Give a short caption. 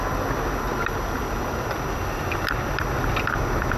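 Car driving slowly, heard from inside the cabin: a steady low engine and road rumble.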